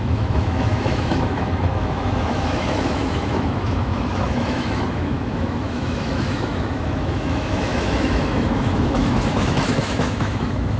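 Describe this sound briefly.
Double-stack intermodal freight train of container well cars rolling past close by: a steady rumble of steel wheels on rail with repeated clickety-clack as the trucks pass.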